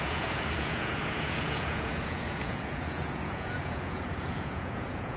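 Steady outdoor street ambience: an even, low rumbling noise with no distinct events.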